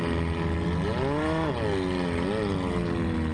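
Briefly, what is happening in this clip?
Demolition derby car's engine revving up and falling back again and again.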